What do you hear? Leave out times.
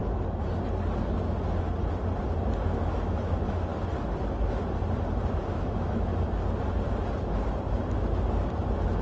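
Steady low rumble of road and engine noise heard inside a moving vehicle's cabin, its tyres running on a snow-covered highway.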